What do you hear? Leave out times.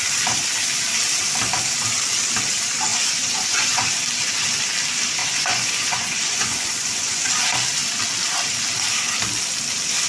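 Chopped vegetables stir-frying in a hot pan: a steady sizzle with scattered clicks and scrapes of the spatula against the pan as they are tossed. The sizzle slowly dies down.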